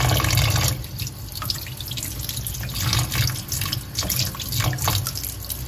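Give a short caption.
Kitchen tap water running into a stainless steel sink as razor clams are rinsed clean of grit.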